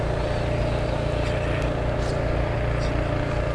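Steady low motor hum, even and unbroken, with a few faint high chirps over it.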